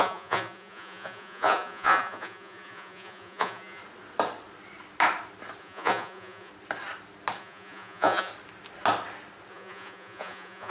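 Metal spoon clinking and scraping against a stainless steel bowl while stirring flour into a dough, in a string of sharp, irregular knocks about one or two a second.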